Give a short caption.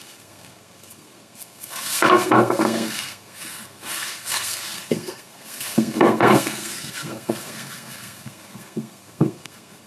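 A hand chisel pares thin shavings from a wooden spoon handle, giving faint, scattered scraping cuts.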